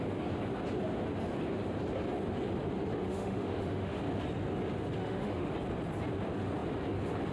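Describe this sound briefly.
Metro escalator running with a steady, loud mechanical rumble and a few faint clicks, under the footsteps of a dense crowd of passengers.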